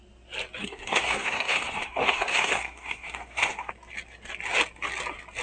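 Plastic poly mailer bag crinkling and tearing as it is pulled open by hand, starting about half a second in with a dense run of crackles and rustles.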